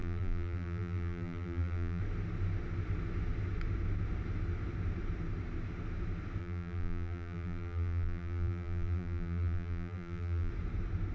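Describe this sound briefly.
Cessna 172's piston engine and propeller droning steadily, heard from inside the cockpit with airflow noise on final approach to landing.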